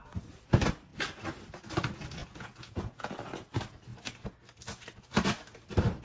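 Cardboard box handled on a concrete floor and its flaps pulled open: a string of scrapes, rustles and knocks of cardboard, the loudest about half a second in and again near the end.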